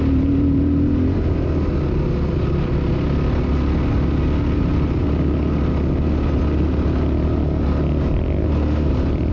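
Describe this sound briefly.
Four-stroke dirt bike engine running as the bike rides along a dirt track.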